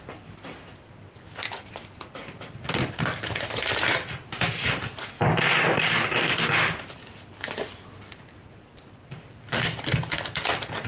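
A deck of cards shuffled by hand, in four bursts of quick papery riffling and flicking, the loudest about five seconds in and near the end.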